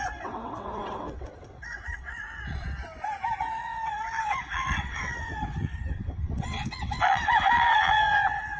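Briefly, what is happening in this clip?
Several gamefowl roosters crowing one after another and over one another, with clucking between the crows.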